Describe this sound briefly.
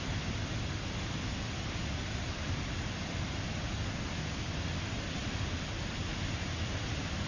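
Lingjiao Waterfall pouring over its rock ledge into the plunge pool: a steady, unbroken rush of falling water.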